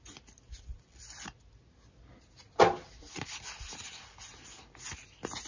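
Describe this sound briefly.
Foil Pokémon booster pack wrapper being torn open and crinkled, with cards sliding out against the foil.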